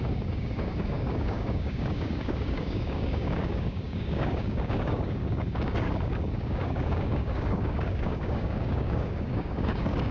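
Wind buffeting the microphone, loud and steady, over the low rumble of a moving steam-hauled train.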